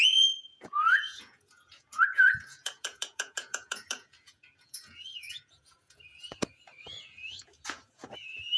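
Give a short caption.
Male rose-ringed (Indian ringneck) parakeet whistling and chattering: a string of short whistled notes that glide up and down, some wavering, with two runs of rapid clicking in between.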